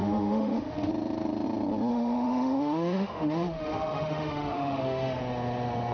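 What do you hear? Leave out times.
Small motorcycle engine running under way.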